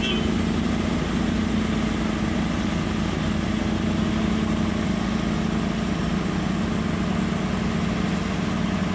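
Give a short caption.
Scania R580 truck's V8 diesel engine idling steadily with a deep, even hum.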